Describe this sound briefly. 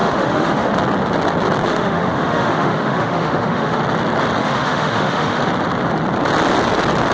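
Loud, steady wind rush over a phone microphone on a moving motorcycle, with the motorcycle's engine running underneath.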